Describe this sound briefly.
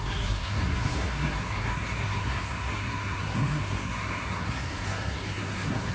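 Steady electric buzz of a small motor running without a break.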